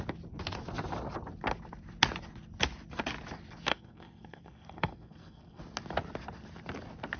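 Irregular light clicks and soft rustling: handling noise of small objects being moved about, with no clear rhythm.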